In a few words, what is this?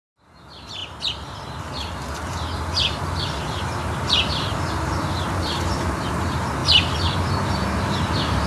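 birds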